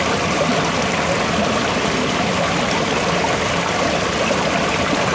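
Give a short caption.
Gentle forest stream flowing and trickling in a steady, even rush of water, more hiss and splash than low rumble.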